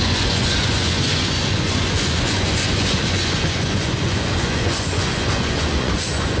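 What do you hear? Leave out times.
Freight train of covered hopper cars and tank cars rolling past close by, its steel wheels clattering on the rails.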